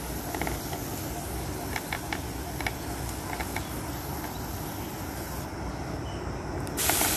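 Garden sprayer spraying a potted lime tree: a steady low rumble with a few small clicks, then a broad hiss of spray that comes in sharply about six and a half seconds in.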